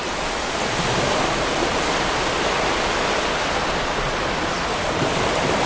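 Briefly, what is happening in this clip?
Ocean waves washing gently on a shore: a steady rushing surf that swells and eases slowly.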